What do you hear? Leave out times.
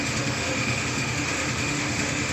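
Diesel injection-pump test bench running steadily, driving a Massey Ferguson 240 DPA-type fuel-injection pump whose injectors spray fuel into the graduated measuring glasses. It makes a continuous mechanical running noise with an even high hiss and no change in speed.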